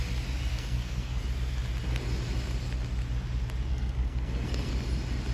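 Road traffic on rain-soaked pavement: cars driving past with tyre hiss over a steady low rumble.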